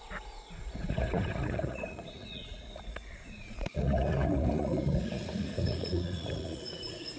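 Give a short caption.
Birds chirping and calling in many short, sliding notes, broken by bursts of low rumbling water noise from the camera moving at and under the water surface.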